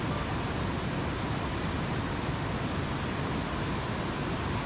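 Loud, steady rush of fast-flowing mountain water tumbling over rocks close by, an even roar with no breaks.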